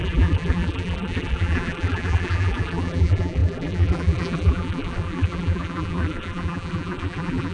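A vehicle engine idling, a steady low rumble.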